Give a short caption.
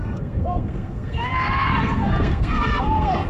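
Several people yelling over a football play, with wind rumbling on the microphone.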